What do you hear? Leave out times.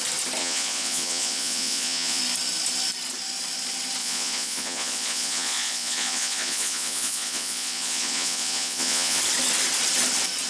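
Meccano marble machine running: its motor and gearing whir steadily while glass marbles roll and click against the metal chutes and lifts.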